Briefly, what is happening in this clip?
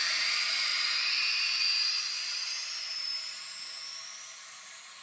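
A Universal-Rundle toilet flushing.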